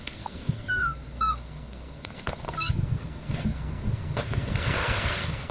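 Kittens play-fighting: three short, high mewing squeaks about a half, one and a half and two and a half seconds in, over scuffling and a sharp knock, with a breathy rush of noise a little after five seconds.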